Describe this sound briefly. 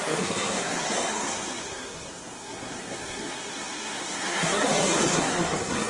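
Small ocean waves breaking and washing up a sandy beach.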